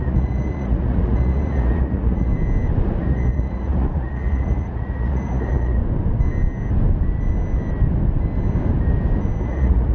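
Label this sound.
variometer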